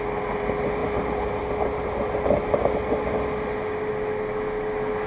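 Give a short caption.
Steady mechanical hum with a constant tone, heard from inside a stopped vehicle's cab.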